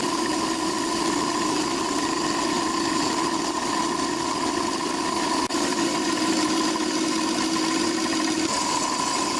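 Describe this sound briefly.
Milling machine running steadily.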